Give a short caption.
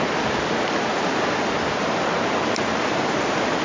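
Steady, even rushing outdoor background noise with a few faint brief clicks.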